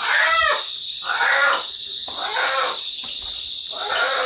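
Crickets chirring steadily in the night, with an animal giving a run of short calls that rise and fall in pitch, about one every three quarters of a second.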